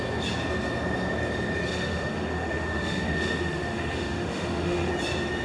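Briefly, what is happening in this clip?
Steady machinery noise in a steel-coil processing plant: a constant high-pitched whine over a lower hum, with scattered light clicks and knocks.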